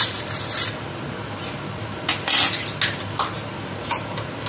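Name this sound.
cookware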